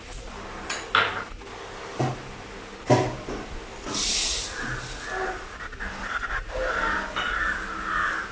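Sharp clicks and knocks of a plastic mixer-grinder jar and its lid being handled, the loudest click right at the start. Through the second half a crow caws repeatedly, about two calls a second.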